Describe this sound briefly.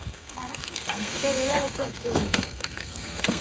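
Dry sugarcane leaves and stalks being handled and scraped with a blade: a steady hissing rustle with a few sharp knocks.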